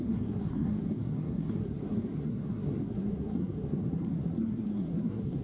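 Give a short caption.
A Boeing 737-800's CFM56 engines at takeoff power, heard inside the cabin during the takeoff roll and liftoff as a loud, steady, low noise.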